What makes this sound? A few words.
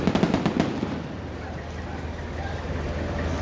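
fireworks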